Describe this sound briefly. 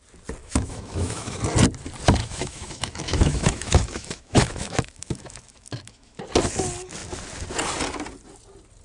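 Irregular rustling and crackling with scattered knocks from close handling of the recording phone and rummaging through dry leaves.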